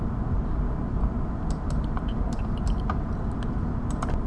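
Light, irregular clicks of a computer mouse as arrows are drawn on an online chessboard, over a low steady hum.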